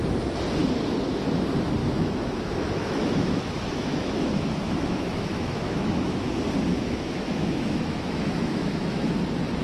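Whitewater rapids rushing and churning around an inflatable raft: a loud, steady wash of water noise with a heavy low rumble.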